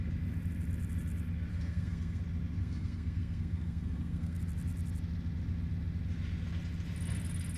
tractor chopping fallen brushes and grasshopper singing in the grass